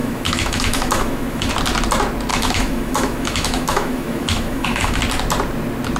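Typing on a computer keyboard: an uneven run of key clicks, several a second.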